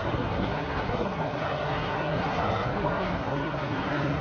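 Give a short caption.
Boeing 737-300's CFM56 jet engines running during the landing rollout.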